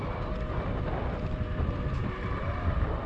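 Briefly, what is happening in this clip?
UBCO 2x2 electric motorcycle riding along a dirt trail: a thin whine from its hub motors that drifts slightly with speed, over steady rumble of wind on the microphone and tyres on the dirt.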